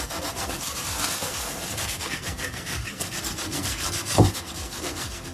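Microfiber cloth scrubbing the front panel of a Bose Acoustimass 5 bass module cabinet in rapid back-and-forth strokes, working spots off the finish. A brief thump comes about four and a half seconds in.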